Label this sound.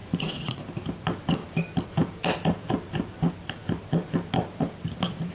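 spoon and bowl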